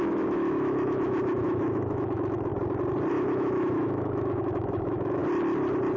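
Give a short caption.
A 440cc dirt bike engine running hard under load, very loud, its pitch rising and falling with the throttle.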